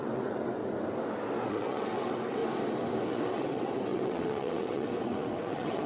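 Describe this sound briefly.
A pack of dirt late model race cars running at racing speed together, their V8 engines making a loud, steady, continuous sound.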